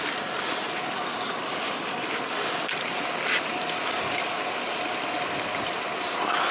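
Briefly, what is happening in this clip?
Wood fire burning in a barrel stove under a cast-iron pot of hare meat frying in butter and pork fat.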